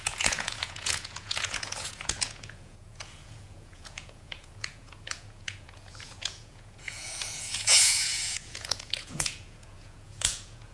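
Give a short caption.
Paper towel and a clear plastic zip-top bag being handled: crinkling and rustling in bursts.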